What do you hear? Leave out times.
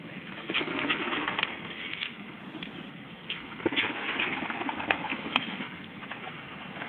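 Serbian highflyer pigeons cooing quietly, with scattered sharp clicks and taps among them.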